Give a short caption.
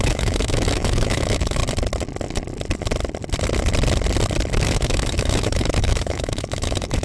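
Wind buffeting a handlebar-mounted camera's microphone, with knobby tyres rumbling over a gravel dirt track on a fast descent; a loud, steady noise that eases briefly a few times.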